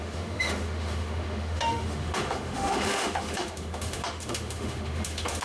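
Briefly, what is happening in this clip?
Sliced ginger frying and spattering in hot oil in a nonstick frying pan.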